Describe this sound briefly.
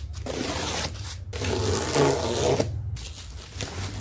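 Black plastic wrap being pulled and torn off a cardboard box, rustling and crinkling in irregular bursts. Later a utility knife cuts along the box's seams, scraping through cardboard and tape.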